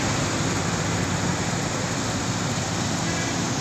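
Steady rumble and hiss of road traffic, with a low hum underneath.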